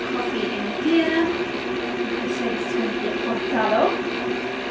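Smeg electric milk frother running as it whisks homemade oat milk: a steady motor whir that cuts off suddenly near the end as its cycle finishes.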